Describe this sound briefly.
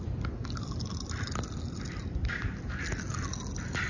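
A domestic cat sniffing close to the microphone, short hissy breaths in bursts with scattered small clicks.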